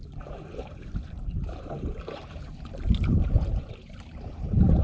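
Wind rumbling on the microphone over faint water noise around a small boat at sea, with two stronger gusts, about three seconds in and near the end.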